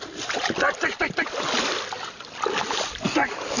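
Pond water splashing and sloshing in irregular bursts as a person wades out of the shallows and climbs onto the bank.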